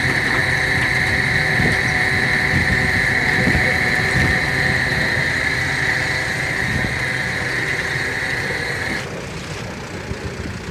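A truck engine running steadily, with a steady high-pitched whine over it that cuts off suddenly about nine seconds in.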